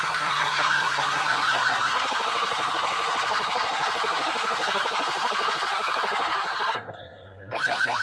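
Siren-style alarm effect played very loud through a bank of horn loudspeakers on a sound-system rig: a fast-pulsing warble that runs for about seven seconds, briefly drops, then becomes a quick run of rising whoops that cuts off sharply near the end.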